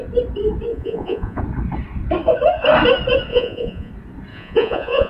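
A woman laughing quietly in short runs of rapid pulses, in several bouts.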